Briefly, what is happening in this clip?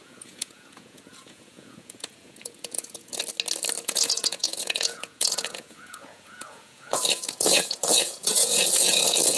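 A metal spoon scraping and knocking in a metal pan full of dry ground meal and peanuts, in quick repeated strokes.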